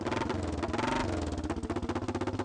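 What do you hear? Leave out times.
Vintage 250 Honda twinshock dirt bike engine running, revved up and let back down several times.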